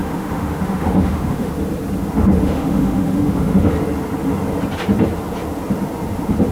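A 24 series sleeper-train passenger coach running, heard from inside: a steady low rumble with the wheels clacking over the track joints about every second and a half.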